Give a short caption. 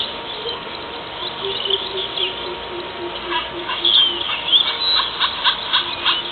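Forest birds chirping and calling, short high notes repeated through the whole stretch.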